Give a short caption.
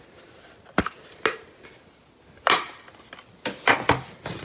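Clothes and bags rustling as things are sorted by hand, with scattered knocks and thunks of items being moved and set down.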